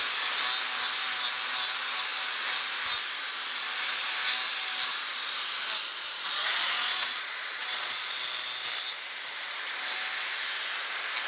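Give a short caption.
Angle grinder with a toothed hoof-trimming disc cutting and shaving the horn of a cow's hoof: a harsh grinding rasp over the motor's steady whine.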